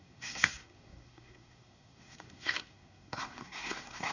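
Short rustles and scrapes of small items being handled in an open gift box: single brief rustles at the start, about half a second in and about two and a half seconds in, then a longer patch of rustling a little before the end.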